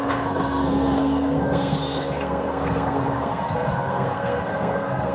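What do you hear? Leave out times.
Skid-steer loader's engine running steadily under load as its grapple lifts and places a balled tree.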